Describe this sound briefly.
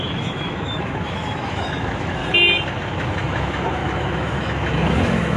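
Steady running of heavy machinery engines, a mobile crane and road-building vehicles.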